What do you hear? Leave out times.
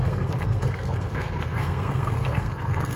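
A pot of kidney bean and sweet potato stew simmering while a wooden spoon stirs through the thick mixture, making a steady wet bubbling and squelching with small ticks.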